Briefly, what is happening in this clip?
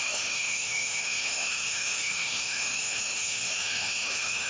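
Sawmill machinery running, a steady high-pitched rattling rasp with no letup.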